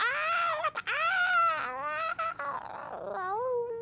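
A high-pitched human voice groaning and wailing in a run of drawn-out, wordless cries, each arching up and down in pitch, the last one held steady near the end.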